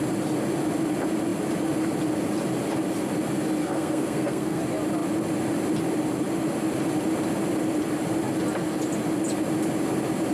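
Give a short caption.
Steady cabin noise of a Boeing 747-400 from a window seat over the wing on descent: engine drone with a steady low hum over rushing airflow.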